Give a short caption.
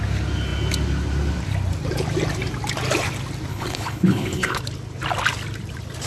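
Shallow river water splashing, sloshing and trickling as a bamboo-framed hand net is worked through it and lifted.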